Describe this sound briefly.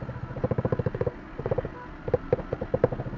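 Small metal-headed hammer rapping a 3D-printed PLA pattern set in petrobond sand in a wooden flask, to loosen it from the mould.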